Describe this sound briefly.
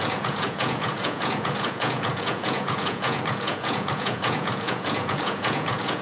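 Automatic wire chain-making machine running steadily, a rapid, even mechanical clatter from its forming head as it works wire into chain.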